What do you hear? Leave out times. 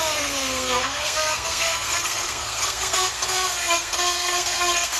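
Electric die grinder with a carving burr cutting into a wooden log: a steady motor whine with a rasping cut, the pitch sagging several times as the burr is pushed harder into the wood and recovering as the load eases.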